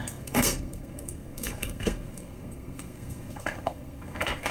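Handling sounds of diamond painting drill bags and small plastic containers: light clicks and taps, with one sharper click about half a second in and a few softer ones after.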